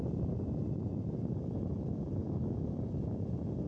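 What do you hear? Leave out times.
Scythe Gentle Typhoon 120 mm PC fan, the 5400 rpm model, running at over 4,000 rpm as its PWM speed setting is raised: a loud, steady rush of air with a faint whine above it.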